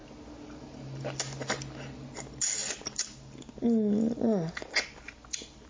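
Close-miked eating of seafood-boil crab meat: wet sucking, lip smacks and chewing clicks, with a brief slurping hiss about two and a half seconds in. A short voiced 'mmm' with a bending pitch, about four seconds in, is the loudest sound.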